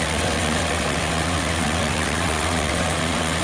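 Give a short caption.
Sawmill machinery running steadily, a constant engine-like hum with no breaks.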